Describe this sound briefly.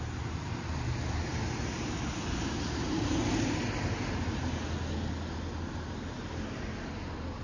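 Cars passing on a road.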